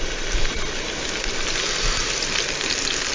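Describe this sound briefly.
Small sirloin steak searing in a hot frying pan on a Coleman camping gas stove: a steady crackling sizzle.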